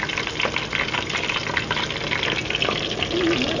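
A steak deep-frying in a pot of hot rendered beef fat: a faint, steady crackling sizzle made of many small pops.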